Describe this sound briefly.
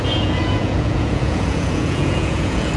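Steady road traffic noise.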